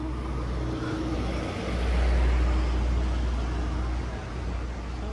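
Street traffic: motor vehicles running past on a city road, a steady wash of engine and tyre noise with a heavy low rumble that swells about two seconds in and eases off again.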